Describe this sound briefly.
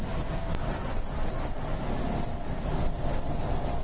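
Cabin noise of a Volvo B11R coach cruising at highway speed: a loud, steady rumble of engine, tyres and road, heaviest in the low end, with a faint wavering whine above it.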